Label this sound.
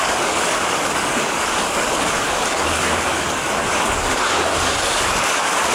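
ocean waves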